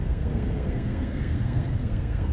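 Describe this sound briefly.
Steady low rumble of a vehicle driving along a road, with engine and tyre noise and traffic around it.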